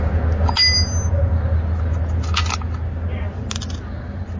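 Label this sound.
wrench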